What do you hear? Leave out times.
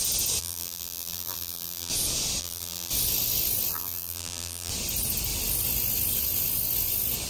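Steady high-pitched drone of insects chirring, with a pulsing edge at the top, and a few faint ticks here and there.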